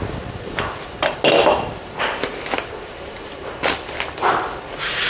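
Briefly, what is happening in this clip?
Handling sounds from rolling out pastry dough on a granite countertop: light clicks and taps of a wooden rolling pin and hands.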